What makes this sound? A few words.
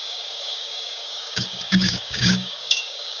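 handling noise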